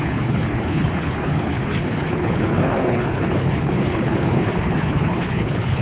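Steady street traffic noise, motorbike and car engines running past, with a motor scooter passing close near the end.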